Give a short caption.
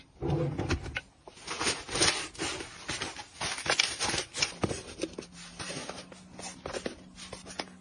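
Close handling sounds of tidying: jewelry and small items clicking and rustling as they are set into trays and a drawer.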